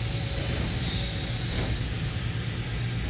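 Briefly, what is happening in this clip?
Industrial fiber laser cutting machine running between cuts, a steady low hum and drone while it calibrates its cutting head and measures the sheet.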